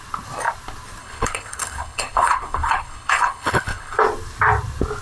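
Spatula stirring chopped onion in hot oil in a nonstick wok: irregular scrapes and light taps against the pan.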